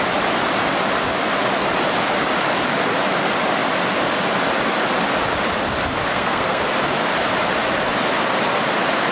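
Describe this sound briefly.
Waterfall crashing into its rocky pool, with a shallow stream rushing over stones in front. A steady, even rush of water that does not change.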